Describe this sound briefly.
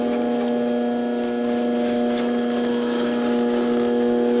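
Electric motor of a powered bead roller humming steadily as a sheet of metal is fed through the skateboard-wheel roller, with a few faint clicks from the sheet and tooling.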